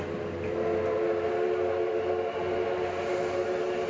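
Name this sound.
steam whistle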